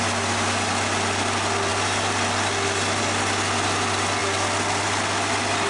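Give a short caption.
Heavy earthmoving machine's diesel engine running steadily.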